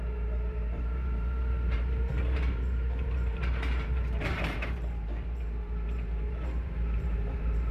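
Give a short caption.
Diesel forklift engine running steadily as the forklift drives along, with the mast, chains and forks rattling and clanking a few times over bumps.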